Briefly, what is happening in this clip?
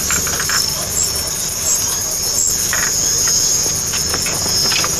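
Steady, high-pitched chirring of insects, with a few faint knocks scattered through.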